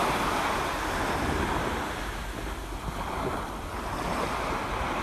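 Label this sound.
sea waves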